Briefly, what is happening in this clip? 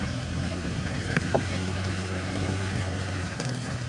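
A four-wheel-drive vehicle's engine runs with a low hum as it drives off along a dirt track and slowly fades, with scattered sharp clicks and knocks.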